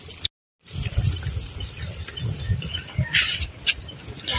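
Hot cooking oil sizzling faintly and crackling in an iron kadai over a wood fire, with a brief gap of silence about half a second in.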